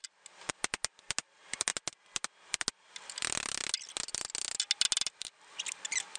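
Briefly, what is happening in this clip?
Pointed end of a homemade dent-pushing tool scraping and clicking against the inside of a dented metal gas filler neck as it is worked to force the dent out.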